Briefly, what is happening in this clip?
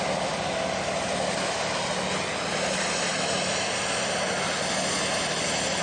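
Steady low engine drone of ships moving through the harbour close by.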